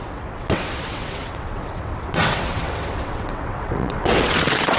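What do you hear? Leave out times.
Weco Eruption fire-pot firework battery firing.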